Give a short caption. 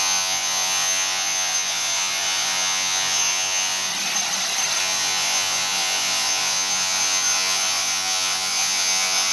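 400 amp high-definition CNC plasma cutting torch: after a quieter hiss.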